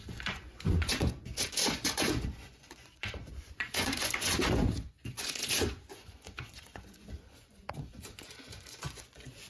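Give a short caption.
Wooden bed slats being set and pushed into place on a metal bed frame by hand: irregular knocks, scrapes and rustles throughout.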